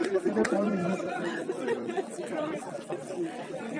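Indistinct chatter of several people talking at once, their voices overlapping.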